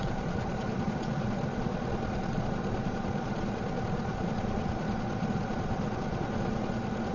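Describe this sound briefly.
Steady mechanical running hum and clatter of an 8 mm film projector.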